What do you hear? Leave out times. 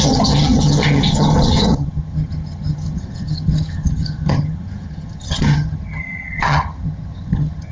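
Kitchen food-prep sounds: dry rice scooped from a bag, water running in stretches, and dish and utensil clatter.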